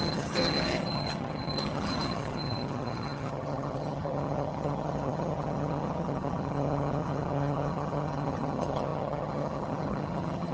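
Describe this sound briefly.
Scattered knocks and clatter.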